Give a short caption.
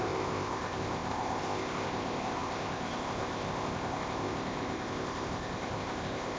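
Tokyu 8500 series electric train running at speed, heard from the driver's cab: a steady rush of wind and wheel-on-rail noise under the whine of its traction motors. The motor whine is several steady tones that fall slowly in pitch over the stretch.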